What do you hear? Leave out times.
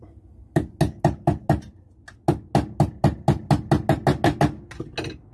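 Small hammer tapping panel pins through tin into a wooden block. A run of about five quick taps, a short pause.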